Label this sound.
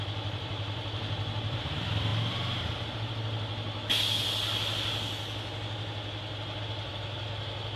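brake tester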